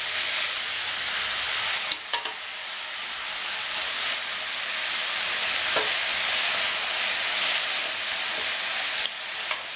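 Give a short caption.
Chopped sirukeerai (amaranth leaves) sizzling in hot oil in a metal kadai as they are stirred and wilted with a metal spatula: a steady frying hiss with a few sharp clinks and scrapes of the spatula against the pan.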